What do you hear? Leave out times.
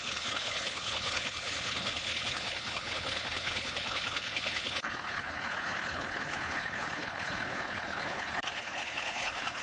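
Scania R620's V8 engine idling through a straight-pipe exhaust, running steadily.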